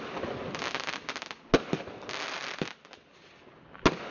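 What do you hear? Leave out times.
Total FX Momentum 78-shot fireworks barrage cake firing shot after shot.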